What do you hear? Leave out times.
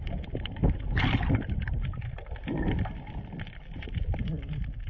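Muffled underwater noise picked up by a camera in a waterproof housing: a dull rush of water with irregular low thumps and knocks as the diver moves along the bottom.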